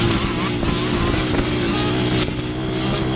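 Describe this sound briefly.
Dirt bike engines running hard in a pack, the nearest bike loudest, its pitch rising and falling repeatedly as the throttle is worked.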